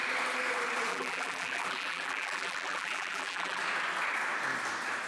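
Audience applauding, a steady clapping that begins to die away near the end.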